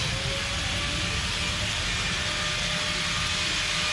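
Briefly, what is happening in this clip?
Steady whir of an electric motor running, with a constant hum and an even hiss over a low rumble.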